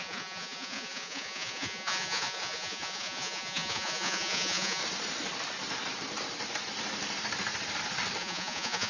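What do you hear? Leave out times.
LEGO Power Functions train motors whirring as toy trains run on plastic track, with occasional sharp clicks and rattles from the wheels and cars.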